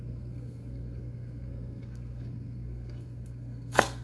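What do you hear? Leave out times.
Chinese cleaver chopping spring onions on a plastic cutting board.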